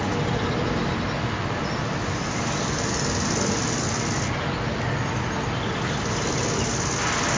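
Night insects trilling in a steady high-pitched drone, in two long stretches, over a quiet room hum. Near the end, the steady whirr of an electric desk fan comes in.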